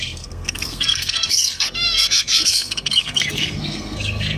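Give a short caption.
A flock of caged zebra finches calling and singing at once: a continuous, busy chatter of many short, high chirps and calls overlapping one another.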